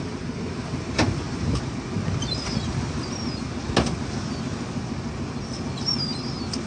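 Small fishing boat's engine running steadily under wind and water noise, with two sharp knocks, one about half a second in and one about three and a half seconds in.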